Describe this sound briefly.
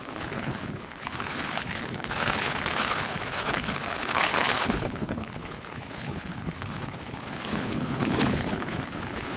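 Heavy rain falling on an umbrella overhead.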